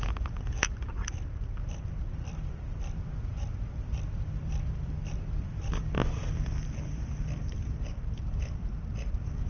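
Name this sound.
pager motor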